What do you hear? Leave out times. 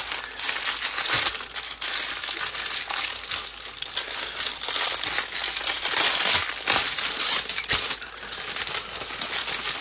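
Plastic packaging crinkling as hands handle strips of small bagged diamond-painting drills and pull them from a clear plastic bag, with irregular crackles and a few sharper clicks.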